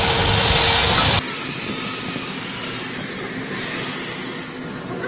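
Heavy handheld electric drill running with a steady whine while its bit works in a valve guide of a cylinder head. The loud running cuts off abruptly about a second in, leaving only a faint hiss.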